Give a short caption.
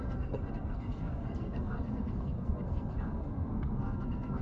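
Steady low rumble of a car's road and engine noise heard from inside the cabin while driving.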